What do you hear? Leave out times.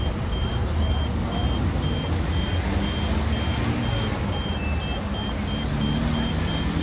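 Pedestrian crossing signal beeping.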